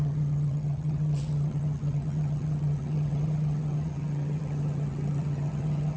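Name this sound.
truck engine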